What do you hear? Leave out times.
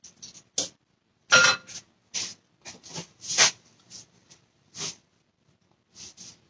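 Paper towel wiping and rubbing across a glass-ceramic cooktop: a string of short, uneven swishes, about a dozen strokes.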